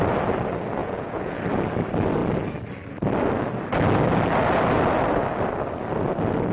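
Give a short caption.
Warship deck guns firing again and again, the blasts running together into a dense, loud din.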